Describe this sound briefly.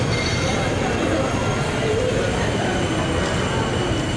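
Steady shopping-mall ambience: a murmur of distant voices over a continuous low rumble, with a faint high steady tone.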